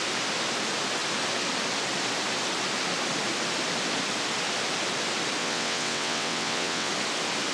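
Steady, even hiss with nothing else heard: the recording's own noise floor, brought up in a quiet room.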